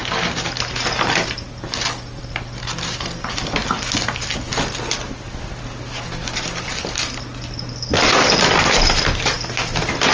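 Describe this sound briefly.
A paper shopping bag crinkling and rustling in irregular bursts as two cats wrestle in and on it.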